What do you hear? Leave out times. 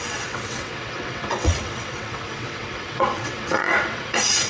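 Kitchen knife scraping chopped dill off a wooden cutting board into a stainless steel pot. Scattered light knocks and taps come first.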